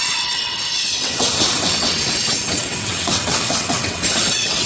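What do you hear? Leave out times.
Covered hopper cars of a Union Pacific grain train rolling past: a steady rumble and rattle of steel wheels on rail, with clickety-clack over the rail joints and high, wavering wheel squeal.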